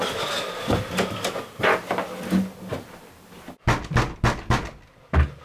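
Bedding rustling and shifting, then about five heavy thuds in quick succession near the end: footsteps hurrying down wooden stairs.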